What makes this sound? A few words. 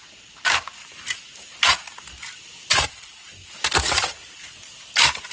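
hoe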